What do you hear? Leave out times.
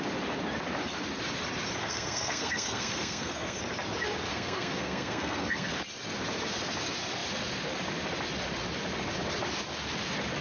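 Freight train cars rolling past: a loud, steady rumble of steel wheels on the rails.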